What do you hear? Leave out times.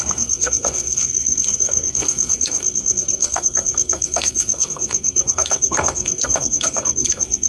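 A cricket chirping in a steady, fast-pulsing high trill, over soft clicks and smacks of hands mixing and eating rice and egg curry from steel plates.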